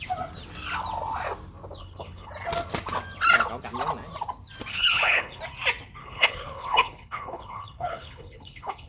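Chickens calling in a run of short, rapid cries, with a few sharp knocks, the strongest about three seconds in.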